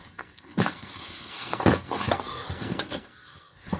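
Objects being handled and shifted about: a few sharp knocks and rustling, busiest in the middle, then a short lull before a last knock near the end.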